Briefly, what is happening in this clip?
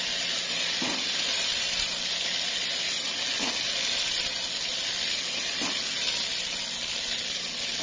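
Wood-polishing tumbler ('pipoqueira') running steadily with a load of small wooden balls and wax: an even rushing noise over a low hum.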